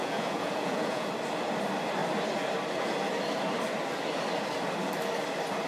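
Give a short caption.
Athens Metro train running, heard from inside the carriage: a steady rumble of wheels and running gear on the track.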